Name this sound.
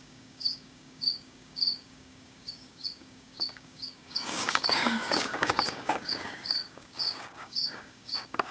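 cricket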